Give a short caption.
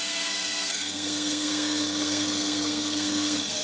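Lumberjack BS305 12-inch band saw running, its blade cutting through a thick wooden board: a steady hiss over a motor hum.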